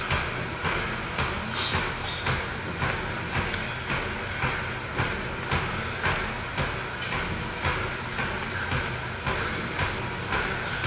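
Steady rhythmic thumping, about two beats a second, over a continuous low hum.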